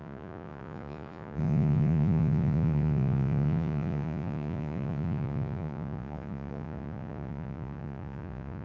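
A vintage car's engine comes in suddenly about one and a half seconds in and runs as the car pulls away, the hum fading over the next few seconds. The sound cuts off abruptly just before the end.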